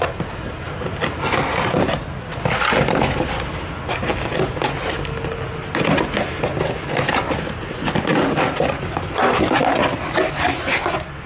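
A small blade slitting the packing tape along a cardboard box's seam, then the cardboard flaps pulled open: an uneven run of short scraping, crackling and rustling strokes.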